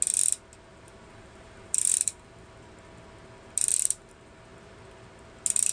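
Mainspring of a Mappin and Webb carriage clock movement being wound with a key. The click and ratchet wheel rattle off four short runs of rapid clicks, one with each turn of the key, about two seconds apart.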